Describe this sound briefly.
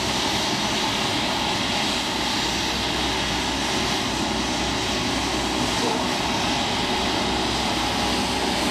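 A rescue helicopter's turbine engine running steadily: a constant whine over an even rush of noise.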